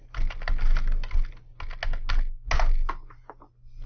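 Typing on a computer keyboard: a quick run of keystrokes entering a username and password, with one sharper, louder click a little before three seconds in, and the keystrokes thinning out near the end.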